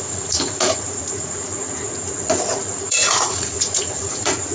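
Metal spatula knocking and scraping against a kadai while stirring a watery potato curry, in a few irregular clicks and knocks, the loudest a little past three seconds in.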